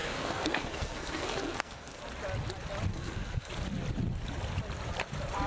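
Pool water splashing and churning from a swimmer's kicking, under a steady low rumble of wind on the microphone. A single sharp click comes about one and a half seconds in.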